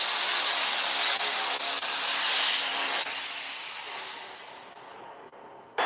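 A loud, steady rushing noise with a faint hum in it, played back through a phone's speaker. It fades away over the last three seconds, the high end going first.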